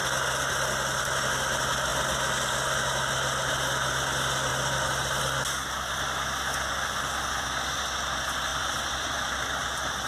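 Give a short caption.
Fire engine's diesel engine running steadily at the scene.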